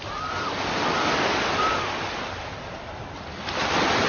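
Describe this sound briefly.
Small ocean waves breaking and washing up a sandy beach.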